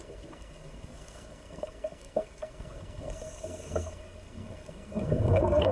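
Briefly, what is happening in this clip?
Underwater sound on a night dive.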